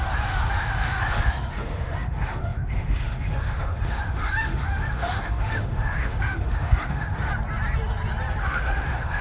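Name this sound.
goose flock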